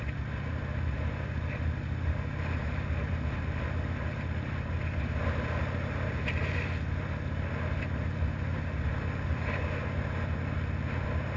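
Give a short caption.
Harley-Davidson FXRDI V-twin engine running steadily at road speed, with wind rushing over the microphone.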